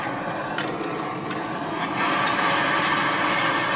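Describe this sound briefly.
Handheld gas torch burning with a steady hiss, its flame heating a chainsaw starter's steel return spring so it can be bent without snapping.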